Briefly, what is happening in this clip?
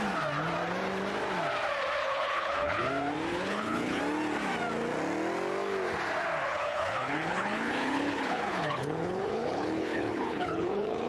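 Dodge Charger's V8 doing donuts.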